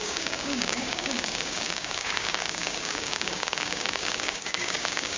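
Steady rain falling on hard surfaces, with a dense scatter of separate drop hits.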